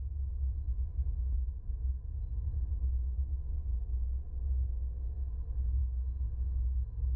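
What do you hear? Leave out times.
Alfa Romeo MiTo heard from inside the cabin while driving: a steady, deep rumble of engine and road noise carried through the body and windscreen, with a faint engine hum above it.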